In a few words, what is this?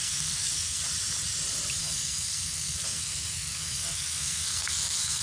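bath bomb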